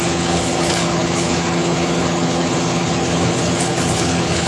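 Steady machine hum with several constant tones, under an even hiss of water spraying from a handheld shower head into a stainless-steel sink.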